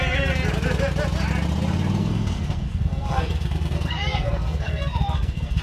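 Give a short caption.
Several people talking over one another above a steady low rumble of a motorcycle engine idling close by.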